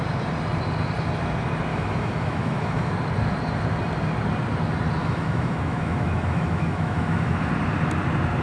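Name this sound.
traffic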